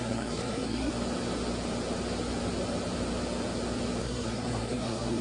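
Steady hum and hiss of a room air-conditioning unit running, with a few steady low hum tones and no change in level.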